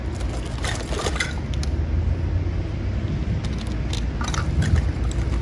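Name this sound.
plastic toys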